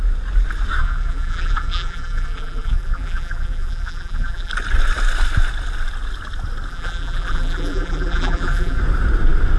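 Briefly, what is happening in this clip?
Strong wind buffeting the camera microphone, with water sloshing and splashing as a hooked striped bass thrashes at the surface beside the boat.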